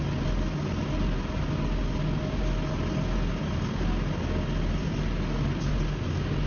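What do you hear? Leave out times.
Steady low mechanical hum of kitchen machinery, even and unbroken, with a few faint clinks now and then.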